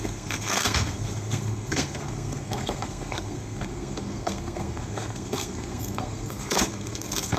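A small cardboard gift box being handled and opened by hand: scattered light clicks and rustles of card and paper, with a few sharper snaps about a second in and near the end.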